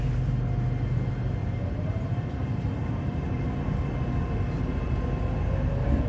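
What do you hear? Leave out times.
Inside a car of an SRT Dark Red Line electric commuter train (Hitachi AT100).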